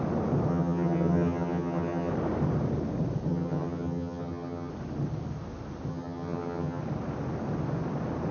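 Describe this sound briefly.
Bomb explosions heard as a long rumble over a steady low drone.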